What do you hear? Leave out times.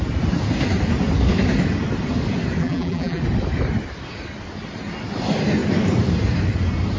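Union Pacific intermodal freight train's double-stack well cars rolling past: a steady rumble with the clickety-clack of wheels over rail joints.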